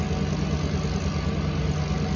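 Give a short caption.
EMD GP38 diesel-electric locomotive, its 16-cylinder two-stroke engine running in a steady low drone as the freight train approaches slowly.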